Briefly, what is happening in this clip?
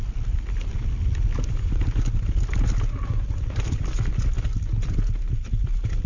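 Wind rumbling on the action camera's microphone as a mountain bike rolls fast down a dirt trail, with the tyres rolling over dirt and pine needles and many sharp clicks and rattles from the bike over bumps.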